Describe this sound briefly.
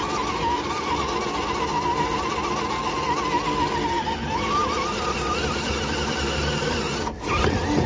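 RC crawler's electric motor and geartrain whining as the truck drives over mud and rocks, heard from a camera mounted on the crawler.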